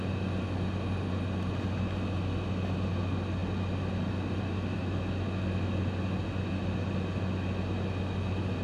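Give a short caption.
Light propeller aircraft's engine and propeller droning steadily in cruise, heard from inside the cabin: a constant low hum with a fainter tone an octave above it.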